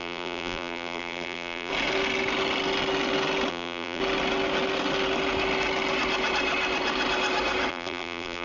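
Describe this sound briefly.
Electric garden shredder running with a steady motor whine while branches are fed in and chopped, a continuous crackle and rasp of wood over the motor note.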